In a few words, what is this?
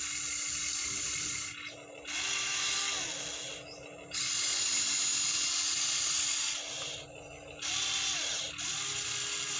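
RC excavator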